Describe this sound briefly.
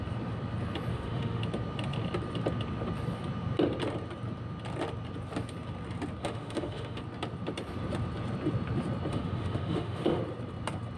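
Screwdriver and wire handling on relay-socket terminal screws: three sharp clicks spread through, over a steady low background hum.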